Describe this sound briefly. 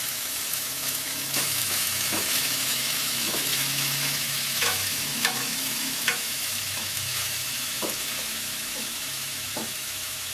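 Sliced pork and green onion sizzling in a frying pan as they are stir-fried with chopsticks.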